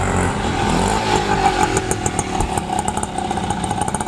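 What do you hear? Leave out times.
A small vehicle engine running in a busy street.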